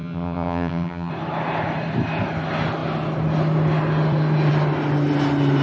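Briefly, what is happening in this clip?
Jet engines of an Airbus A320neo (CFM LEAP-1A turbofans) running at power as it departs, heard from a distance.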